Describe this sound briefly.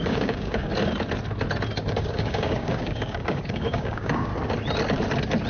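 Loaded pull-along garden cart rolling over gravel, its wheels crunching and the load rattling in a dense, irregular run of clicks, with footsteps on the gravel.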